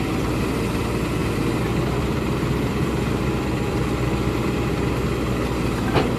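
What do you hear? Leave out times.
Hitachi excavator's diesel engine running steadily while it handles logs with a grapple, with a few sharp knocks.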